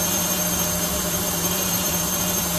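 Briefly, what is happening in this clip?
Hisense front-loading washing machine spinning a puffer jacket on its spin cycle: a steady motor hum with a high-pitched whine over a constant whir.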